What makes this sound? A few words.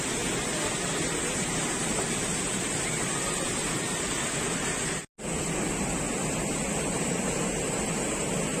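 rushing water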